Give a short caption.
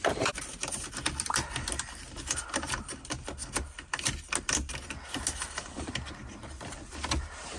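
Screwdriver and plastic dashboard trim of a BMW E30 being worked by hand: scattered clicks, scrapes and rattles, with a few sharper clacks, as screws come out and the center console panel is pried and pulled loose.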